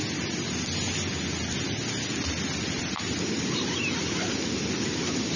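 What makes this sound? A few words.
insect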